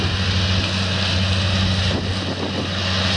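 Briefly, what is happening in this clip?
Dewulf RA 3060 self-propelled potato harvester running steadily while lifting potatoes: a deep engine hum over the even noise of its lifting gear working through the soil, with a faint steady high whine.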